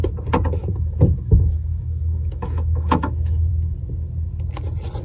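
Half a dozen irregular clicks and knocks from a Dodge car's door handle and latch being tried without the door opening, the loudest about a second in, over a low rumble that fades near the end.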